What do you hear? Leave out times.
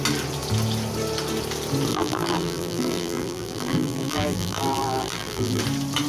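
Chopped garlic and onion tipped into hot oil in an aluminium wok, sizzling steadily while a metal ladle stirs them and scrapes the pan over and over: the sauté base of the dish starting to fry.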